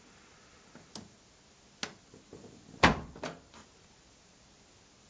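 Small clicks of a push button on a 1978 Candy 137 front-loading washing machine, then sharp knocks and a loud clunk a little over halfway through as the porthole door is unlatched and swung open, with a few lighter knocks after it.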